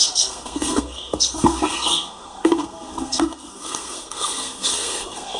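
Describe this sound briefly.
Cardboard box being handled.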